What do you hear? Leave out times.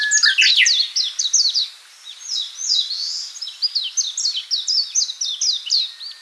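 Songbirds singing.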